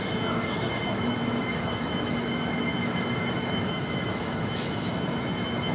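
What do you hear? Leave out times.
Electric metro train standing at an underground platform, with its steady hum and several high, steady whining tones that do not change.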